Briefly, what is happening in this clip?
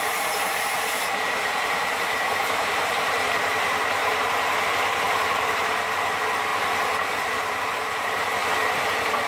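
Large log band saw running and cutting a log lengthwise: a steady mechanical drone with a high, even whine.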